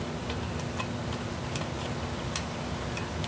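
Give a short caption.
Scattered small clicks and ticks of a screwdriver turning the screws of a floodlight fixture's cover plate.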